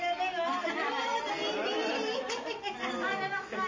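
Several people talking over one another: continuous overlapping chatter.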